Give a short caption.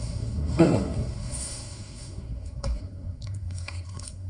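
Raw poultry breast fillets handled and laid into an enamel pot of milky liquid: soft wet squelching and small clicks.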